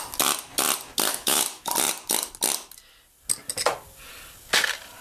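Pneumatic air chisel fired in short bursts, about three a second, shearing the outer layer of copper windings off an AC fan motor's steel stator. The bursts stop a little under three seconds in, and a few scattered knocks follow.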